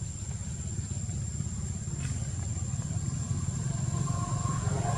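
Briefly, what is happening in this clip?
Low hum of a motor vehicle engine, most likely a motorbike, running nearby and growing steadily louder, with a steady high-pitched whine above it.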